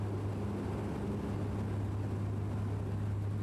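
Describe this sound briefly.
Cabin sound of a DHC8-Q400 turboprop's two Pratt & Whitney PW150A engines going to takeoff power.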